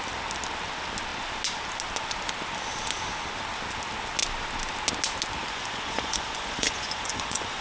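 Small wood campfire crackling over a steady low hiss, with scattered sharp pops, three of them much louder than the rest.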